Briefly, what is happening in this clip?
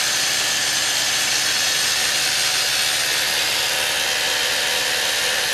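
Excavator-mounted rock drill attachment and the excavator's diesel engine running.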